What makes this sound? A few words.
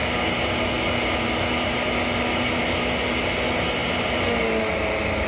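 blender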